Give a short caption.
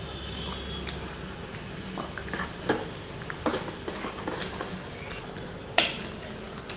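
Metal spoon stirring thick fruit custard in a metal pot, with occasional clinks and scrapes of spoon against pot.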